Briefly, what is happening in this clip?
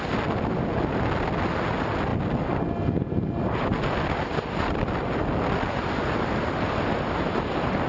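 Airflow buffeting the onboard microphone of an RC model aircraft in flight.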